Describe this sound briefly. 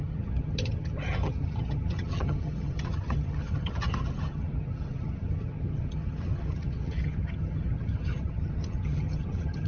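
Steady low hum of a parked car idling with its air conditioning running. Short scattered smacks, clicks and rustles from drinking from a shaker bottle and eating a burrito close by sit on top of it.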